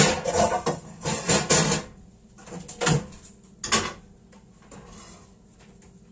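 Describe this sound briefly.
Kitchenware being handled at a gas stove.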